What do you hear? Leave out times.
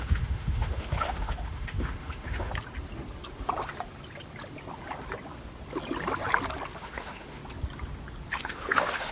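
Canoe paddle dipping into calm water.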